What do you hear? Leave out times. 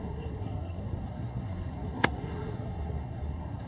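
A sand wedge strikes a golf ball on a short chip shot.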